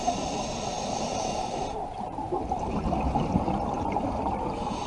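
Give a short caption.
Scuba diver breathing through a regulator underwater.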